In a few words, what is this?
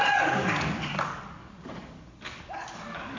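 crowd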